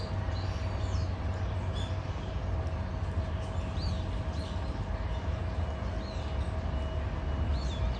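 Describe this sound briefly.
Small birds chirping in short, scattered high calls.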